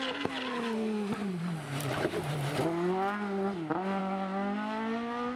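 Race car engine on a hillclimb run: its pitch falls for about three seconds while the car slows, with a few sharp cracks, then climbs hard under acceleration, dipping briefly at a gear change about three and a half seconds in before rising again.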